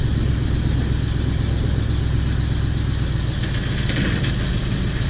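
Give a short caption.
Diesel engine of a Cat 304 mini excavator running steadily.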